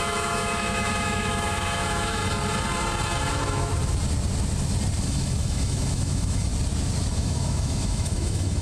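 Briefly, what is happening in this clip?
Nathan P5 five-chime air horn on Norfolk Southern AC44C6M locomotive 4113 sounding two blasts.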